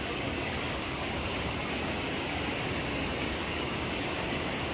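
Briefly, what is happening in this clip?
Steady rush of a mountain stream over rocks, even and unbroken.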